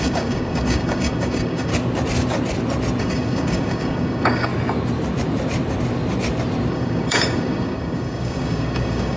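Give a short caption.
A wedge of Parmesan cheese rasped on a flat metal hand grater, a low, steady scratchy rubbing.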